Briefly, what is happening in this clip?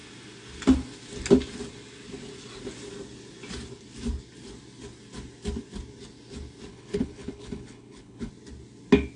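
A utensil stirring sliced onions in a stainless steel Instant Pot inner pot: scattered scrapes and knocks against the pot.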